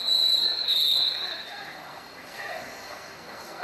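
Referee's whistle blown in one shrill blast of about a second and a half, loudest about a second in, signalling the wrestlers to resume from the standing position.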